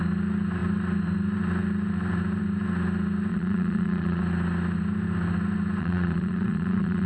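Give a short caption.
DJI F450 quadcopter's four electric motors and propellers buzzing steadily, heard from the GoPro on board.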